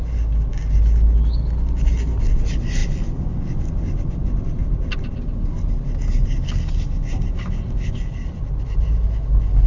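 Car driving, heard from inside the cabin: a steady low road and engine rumble that swells near the end, with scattered light clicks and rubbing sounds over it.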